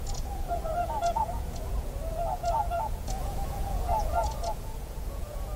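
A flock of geese honking, a busy run of short overlapping calls, over a low steady rumble.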